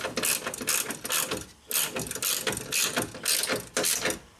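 Ratchet wrench worked back and forth in quick strokes, about two a second, clicking as it tightens the bolts that hold a car window regulator inside the door. There is a short pause near one and a half seconds in, and the clicking stops shortly before the end.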